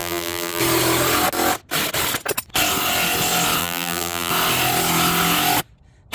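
Cordless impact wrench hammering on the forcing screw of a C-frame ball-joint press, driving a new bushing into a lower control arm. It runs in long bursts, with short stops about one and a half seconds in and about five and a half seconds in.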